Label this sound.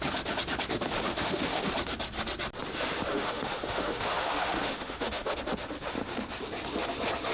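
cloth rubbing leather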